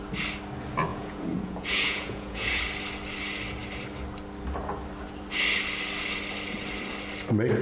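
Small electric mini drill fitted with a 0.5 mm bit, whirring in short bursts and then running steadily for the last couple of seconds. It has no speed regulator, so its speed is held down by pressing a finger on it.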